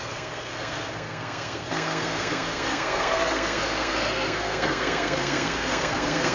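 Cordless stick vacuum cleaner running steadily on a hard floor, louder from about one and a half seconds in as the cleaner head works along the baseboard.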